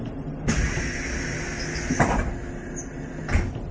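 Pneumatic door gear of a 485-series train car hissing as the doors close, with a thump as they shut and another knock about a second later, over the steady hum of the car's equipment.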